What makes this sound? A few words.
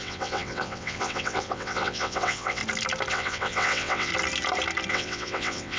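frying oil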